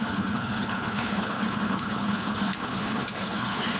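Electric ventilation fan running steadily with a low hum. Three short, sharp clicks come in the second half.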